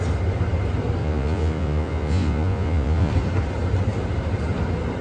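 Steady low machine hum and rumble, with a few soft papery rustles as thin roti sheets are lifted and folded over the stack.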